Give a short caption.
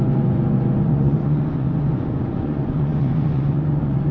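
Nissan 370Z's VQ37 V6 with a Tomei exhaust, heard from inside the cabin, running at a steady engine note while cruising.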